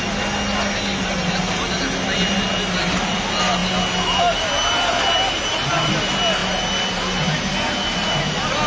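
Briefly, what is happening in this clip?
A steady low engine hum with a thin high whine that slowly rises in pitch, over a background of many people talking.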